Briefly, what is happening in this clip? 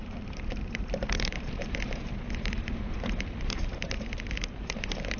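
Mountain bike riding fast down a rough dirt and gravel trail: a steady rush of tyre and wind noise with many sharp rattles and clacks over the bumps.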